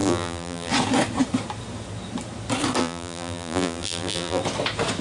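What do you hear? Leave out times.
Cardboard boxes being handled: irregular rustles, scrapes and knocks as sealed boxes are lifted out of a cardboard shipping case and set down in stacks.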